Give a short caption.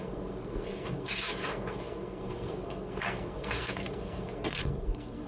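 A table knife scraping and knocking against a toasted bagel and plate while spreading cream cheese: about seven short scrapes and clicks.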